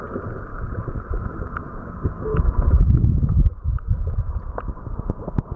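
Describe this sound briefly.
Underwater surge of shallow water under breaking waves.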